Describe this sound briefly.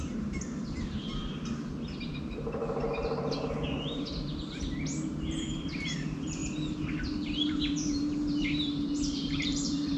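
Many small birds chirping and twittering in quick, overlapping short calls, over a steady low background hum.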